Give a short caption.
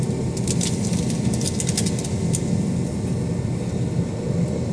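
Airbus A321 passenger cabin while taxiing: the steady low rumble of the jet engines at taxi power, with faint steady hums and a few light ticks and rattles now and then.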